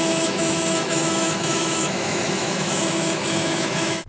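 A 2.2 kW water-cooled spindle running an end mill through MDF, cutting vacuum-table channels: a steady whine over the hiss of the cut, and the highest part of the hiss swells and drops as it cuts.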